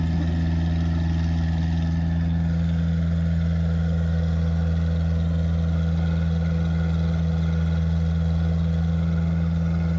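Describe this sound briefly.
Tractor's diesel engine running steadily while pulling a bed-forming, plastic-mulch-laying implement.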